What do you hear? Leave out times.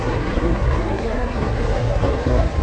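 Wind buffeting the microphone of a camera mounted on a moving mountain bike, with a heavy low rumble from riding over the rough dirt and grass track.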